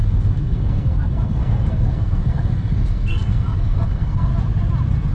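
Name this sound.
street ambience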